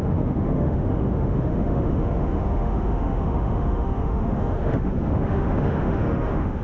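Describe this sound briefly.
Loud, steady rushing and rumbling like wind buffeting the microphone, with a few faint clicks.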